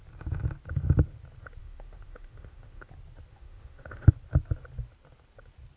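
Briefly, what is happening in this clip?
Muffled underwater sound beneath lake ice, picked up through a camera housing.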